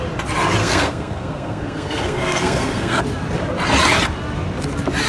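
Hand-held scrubbing tool rasping back and forth over a timber tongue-and-groove door, about one stroke a second, working off old lead paint softened by chemical stripper.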